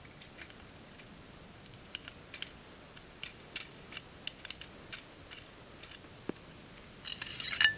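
Metal parts of a frame saw clicking and ticking as they are handled, then a short metallic scrape near the end as a metal piece is drawn out of its red holder, finishing in a sharp clink, the loudest sound.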